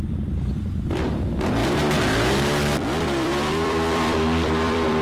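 Motorcycle engine idling, then revved twice, the pitch climbing each time and held high before it falls away near the end.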